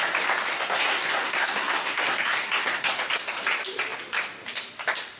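Audience applauding: dense clapping that thins out to a few scattered single claps over the last couple of seconds.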